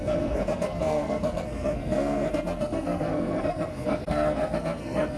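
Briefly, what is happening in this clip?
A vehicle engine revving up and falling back over and over.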